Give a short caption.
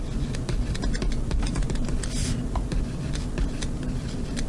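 Stylus tapping and scratching on a tablet while handwriting: a run of irregular light clicks with a couple of short scratchy strokes.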